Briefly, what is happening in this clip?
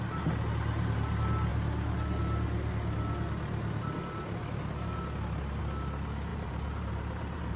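Terex TLB890PS backhoe loader's diesel engine running as the machine manoeuvres and works its front loader arm, the engine note shifting several times.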